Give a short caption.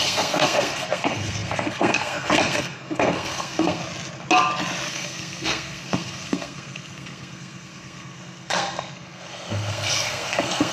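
Metal ladle stirring a thick masala in a stainless steel pot.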